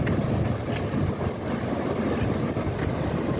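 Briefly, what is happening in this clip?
Ocean surf breaking and washing in over the shallows, with wind rumbling on the microphone.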